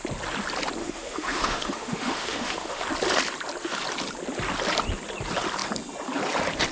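Irregular splashing and sloshing of creek water, with a steady hiss beneath.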